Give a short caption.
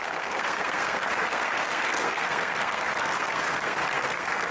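An audience applauding.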